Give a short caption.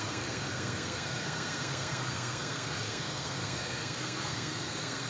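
Steady rushing background noise.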